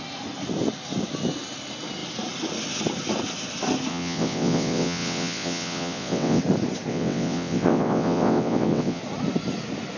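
Steam locomotive passing slowly at close range: a loud steady hiss of steam, with irregular low rumbling from the engine and wheels that swells for a few seconds past the middle.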